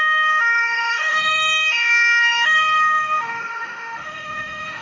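Several Carabinieri patrol cars' two-tone sirens sounding together, their high–low steps out of step with one another, with a car engine rising in pitch underneath near the end as the sound dies away.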